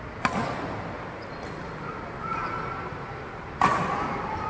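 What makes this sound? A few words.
badminton racket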